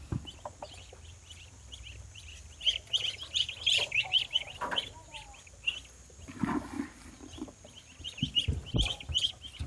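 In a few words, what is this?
duckling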